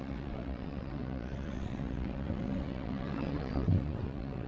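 RC stadium trucks running on a carpet track: a steady motor and tyre noise with faint rising and falling whines, and a sharp thump about four seconds in.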